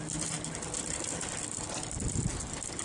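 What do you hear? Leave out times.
Plastic wheels of a toy doll stroller rattling and clattering as it is pushed along a concrete sidewalk.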